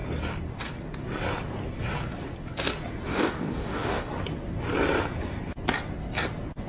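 Packed cornstarch crunching and squeaking as chunks are squeezed and crumbled between fingers and chewed: irregular short crunches, about one or two a second, with a few sharper clicks.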